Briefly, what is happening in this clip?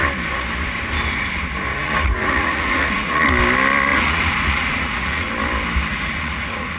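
Dirt bike engine revving up and dropping off again and again as the rider accelerates, shifts and lets off, heard from a helmet-mounted camera.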